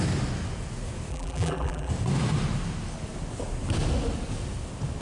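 Judo throws: bodies landing on the mats in a series of heavy thuds, one right at the start, two more around a second and a half and two seconds in, and a sharper slap about four seconds in.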